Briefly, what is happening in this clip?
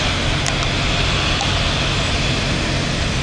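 MBTA commuter train hauled by an F40PHM-2C diesel locomotive pulling away: steady rushing rumble of the coaches rolling, with a low hum underneath.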